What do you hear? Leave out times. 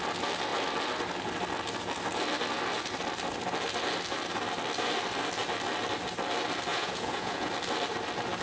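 Stick welding arc from a 3/4-inch Cor-Met F25 electrode at about 1000 amps: a loud, steady crackling sizzle as the rod is dragged slowly along the steel plate.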